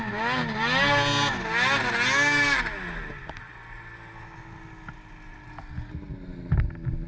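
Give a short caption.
Two-stroke snowmobile engines revving hard in deep snow. The pitch rises and falls as the throttle is worked.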